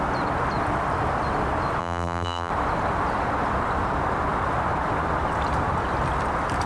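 Steady lakeside background noise, with a single short bird chirp about two and a half seconds in and a quick run of faint clicks near the end while a landed tench is handled back into the water.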